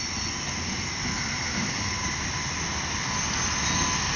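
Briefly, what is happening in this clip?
WAP-7 electric locomotive pulling out at departure speed and approaching, its running noise a steady rush that grows gradually louder, with a faint steady whine.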